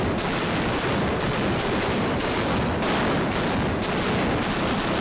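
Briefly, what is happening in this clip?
Rolling broadside of cannon fire from HMS Victory's gun ports, set off as pyrotechnic charges.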